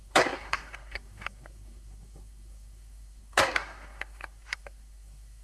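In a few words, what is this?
rifle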